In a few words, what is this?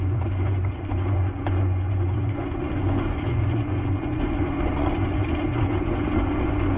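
ATV engine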